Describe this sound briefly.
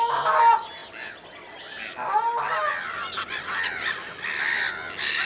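Black-headed gulls calling.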